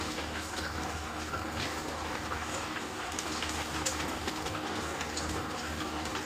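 A wide pan of white bean and carrot stew simmering: faint bubbling with small scattered pops over a low steady hum.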